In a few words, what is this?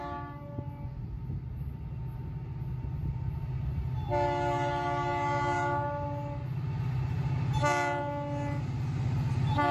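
train horn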